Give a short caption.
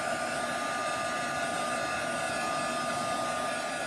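Handheld electric hot-air dryer running steadily, a blowing rush with a high motor whine, drying freshly applied chalk paste on a glass board.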